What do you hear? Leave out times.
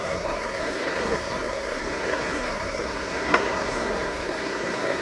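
Electric hand mixer running steadily with its beaters in a thick mixture in a stainless steel bowl.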